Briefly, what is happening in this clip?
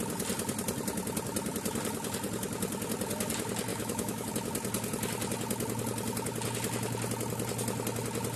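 Engine-driven concrete drum mixer running steadily while its drum is tipped to pour out mixed concrete.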